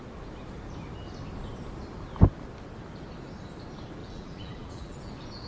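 Woodland ambience: a steady hiss with scattered faint bird chirps, and one short dull knock about two seconds in.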